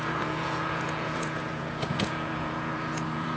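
Outboard motor of a small motorboat running fast on the river, a steady engine hum, with a few faint clicks about one and a half seconds in.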